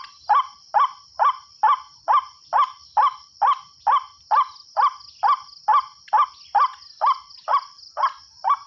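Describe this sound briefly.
Recorded white-breasted waterhen (ruak-ruak) calls played through a mini horn loudspeaker as a trapping lure.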